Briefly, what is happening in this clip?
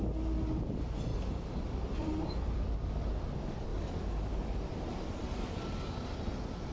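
Hong Kong double-decker electric tram running along street track, heard from on board: a steady low rumble of wheels and running gear. Sharp clicks and clanks come through several times as it rolls over track joints and points.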